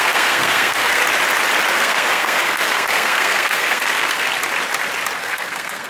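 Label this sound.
audience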